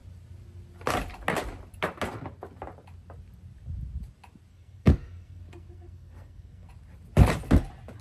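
Cheap ceiling fan clattering and knocking as it spins under abuse: a run of rattling knocks about a second in, one sharp knock near the middle, and a louder run of knocks near the end.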